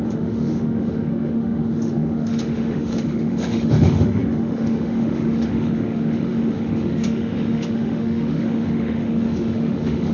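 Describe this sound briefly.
Inside the passenger cabin of an Alsthom TFS tram running along its track: a steady rumble with a constant hum.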